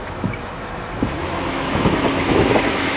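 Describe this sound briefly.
DD13-type diesel locomotive approaching slowly, its engine running.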